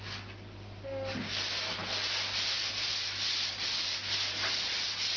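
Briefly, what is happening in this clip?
Plaster ceiling being hand-sanded with a sponge sander: continuous rasping strokes.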